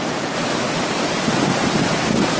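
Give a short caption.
River swollen by heavy rain rushing in whitewater over and between granite boulders, a steady dense noise of water with a few brief thumps.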